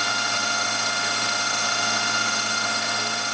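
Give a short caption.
Milling machine running with a steady multi-toned whine from its motor and spindle while a 6 mm carbide end mill cuts into the workpiece.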